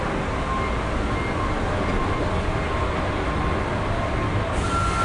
Until not too long ago, this part of Manhattan was a mega construction site
United States, 27 March 2014, 14:32